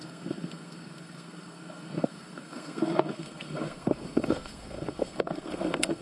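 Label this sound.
wind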